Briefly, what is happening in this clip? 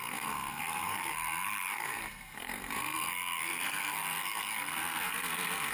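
Dirt bike engine revving hard and easing off again and again as the rider works the throttle through the track, heard from a helmet-mounted camera.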